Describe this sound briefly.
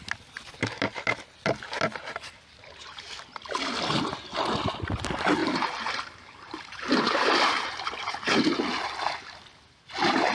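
Muddy canal water sloshing and splashing in several short bursts as a person wades through it.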